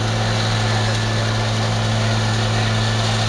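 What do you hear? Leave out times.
Diesel engines of a Terex CR552 asphalt paver and a Peterbilt dump truck running steadily, a loud unchanging drone, as the truck feeds asphalt into the paver's hopper.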